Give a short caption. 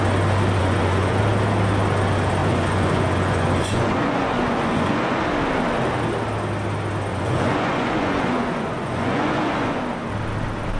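Toyota 5VZ-FE 3.4-litre V6 running with an open cone-filter cold air intake, mostly at a steady idle.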